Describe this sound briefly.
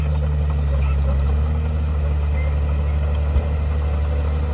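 Heavy earthmoving machine's diesel engine running steadily with a deep hum, its pitch wavering up and down now and then as the load changes.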